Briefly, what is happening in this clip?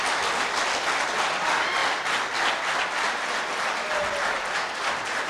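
Audience applauding with dense, even clapping.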